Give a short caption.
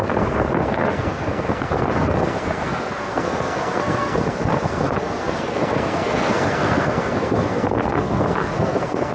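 Ocean surf breaking and washing over rocks and sand, with wind buffeting the microphone.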